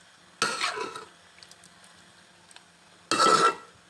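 Metal kitchenware knocking against a steel cooking pot twice, about half a second in and near the end, the second knock louder with a brief ring, as the rest of the chicken curry is tipped and spooned onto the rice.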